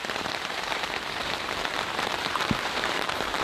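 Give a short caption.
Steady rain falling on a tarp and tent fabric overhead, heard from inside the tent. A few scattered knocks come through.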